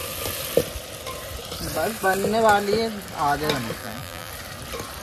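Steel spoon stirring and scraping a spice masala frying in a steel pot over a wood fire, with a steady sizzle and a sharp knock of the spoon against the pot about half a second in.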